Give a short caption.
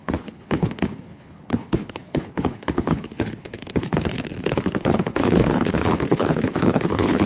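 Consumer fireworks cakes firing rapid salutes, a fast run of sharp loud bangs.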